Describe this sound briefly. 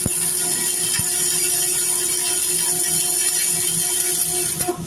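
Arc welding inside a steel crane box girder.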